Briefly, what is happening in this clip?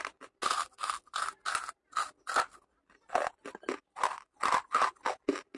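Charcoal lumps being bitten and chewed close to the microphone.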